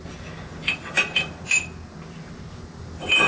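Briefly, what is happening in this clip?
Metal parts clinking and clanking as an aluminium supercharger case plate and loose bearings are handled on the steel bed of a shop press.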